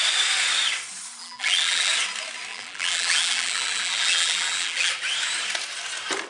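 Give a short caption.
Whine of the Axial 20-turn brushed electric motors and gears of Tamiya TT-01E radio-controlled touring cars, rising and falling in pitch as the throttle is worked, over the hiss of tyres sliding on a concrete floor as they drift.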